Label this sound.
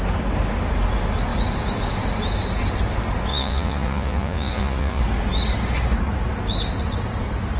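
bird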